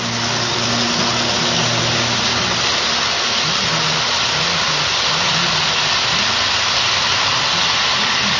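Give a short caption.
HO scale model trains running past on sectional track: a steady rush of small metal wheels rolling on the rails, with a low wavering hum underneath.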